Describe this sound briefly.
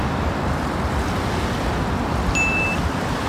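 Steady wind rumble on the microphone with small waves lapping at the shore.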